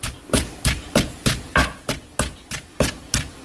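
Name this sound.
mortar and pestle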